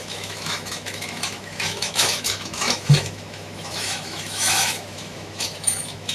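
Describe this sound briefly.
Plastic bags of Lego bricks being handled on a table: crinkling plastic and small plastic pieces clicking against each other.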